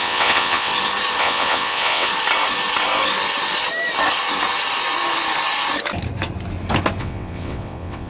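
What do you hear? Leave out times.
Electric drill with a sanding attachment scouring a rusty steel truck frame: two short bursts.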